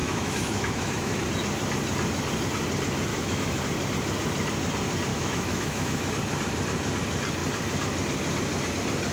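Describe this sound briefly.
Pakistan Railways HBU-20 diesel locomotive's engine running steadily close by, a low hum under a constant rumble, as the locomotive is coupled onto passenger coaches.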